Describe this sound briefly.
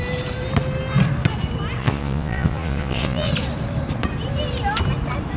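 Basketballs bouncing and thudding on an outdoor asphalt court, short sharp knocks scattered irregularly throughout, with children's voices calling out now and then.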